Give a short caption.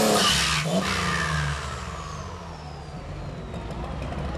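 Case IH super stock pulling tractor's turbocharged diesel engine running flat out under load, its pitch wavering up and down as it pulls the sled.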